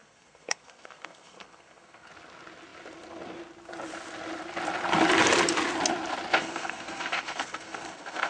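Mountain bike rolling down a rough dirt trail: a rushing noise from the tyres, with clattering knocks over bumps. It swells to its loudest about halfway through and eases toward the end.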